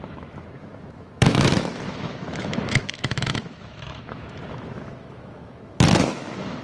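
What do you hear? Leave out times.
Aerial firework shells going off in a display.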